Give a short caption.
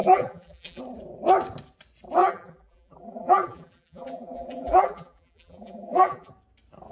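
Small dog growling.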